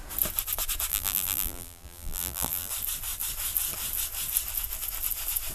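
Mini round foam ink blending tool rubbing ink onto Arches hot-pressed watercolor paper in small quick circles: a fast rhythmic scrubbing of foam on paper, with a brief pause about one and a half seconds in.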